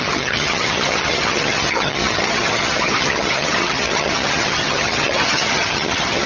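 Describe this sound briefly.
Stream of water rushing over rocks as a steady noise.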